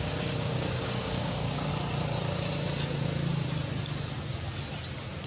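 Steady low mechanical hum of a running motor, with a few faint high ticks.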